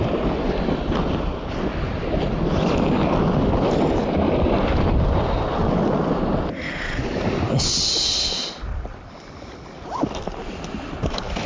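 Steady rushing noise of sea and wind by the shore, with a sharp burst of hiss about seven and a half seconds in that lasts about a second, then quieter.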